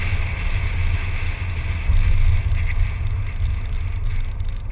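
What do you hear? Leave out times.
Car driving on town roads, heard through a bonnet-mounted action camera: a steady low rumble of wind on the microphone with road and tyre noise.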